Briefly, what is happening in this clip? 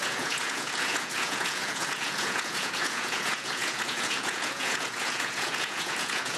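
Audience applause, a dense, steady clapping.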